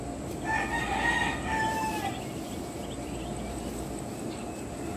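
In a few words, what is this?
rooster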